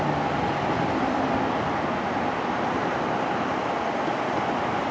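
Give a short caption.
Distant jet engines of a Boeing 717-231, two Rolls-Royce BR715 turbofans, on landing.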